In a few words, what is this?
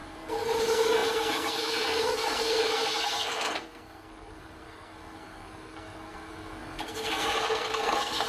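lathe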